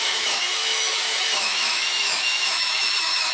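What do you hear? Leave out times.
Bosch EasyCut 12 cordless nano-blade saw running without a break as its small chain blade rips lengthways through a wooden board. It makes a steady high whine that wavers slightly in pitch over a rasping of blade on wood. It is a long, slow cut that leaves the owner unimpressed with the saw on wood.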